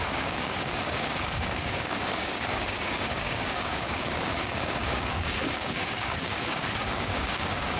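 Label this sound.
rain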